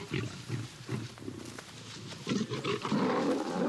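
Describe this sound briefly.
African lions fighting: a run of short, harsh growls and snarls from several lions in an aggressive clash.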